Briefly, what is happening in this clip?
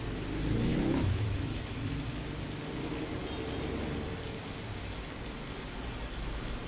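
Meat sizzling on an electric grill plate over a steady low hum.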